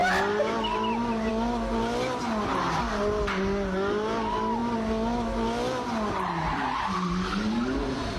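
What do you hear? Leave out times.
Car engine held at high revs with tyres squealing, the sound of a drift or burnout.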